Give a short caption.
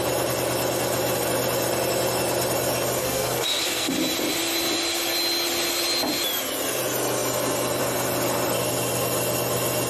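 Table saw ripping a long wooden board: a few wooden knocks.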